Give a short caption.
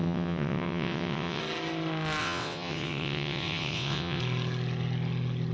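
Edge 540 aerobatic plane's six-cylinder Lycoming engine and propeller running at high power.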